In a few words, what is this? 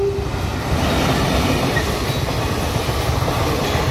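train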